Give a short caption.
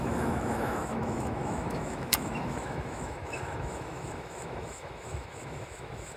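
Insects chirping in a steady, high-pitched pulsing rhythm.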